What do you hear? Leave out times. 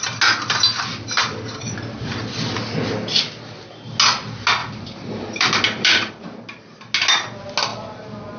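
About a dozen irregular metallic clinks and knocks from metal shower-fitting parts being handled and set in place, as the body jet's frame is fitted over the wall nipple.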